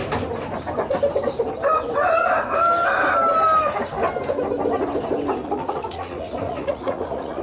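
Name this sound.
rooster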